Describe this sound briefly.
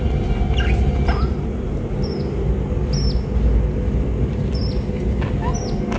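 Budgerigars chirping in many short, quick calls scattered throughout, over a steady low hum.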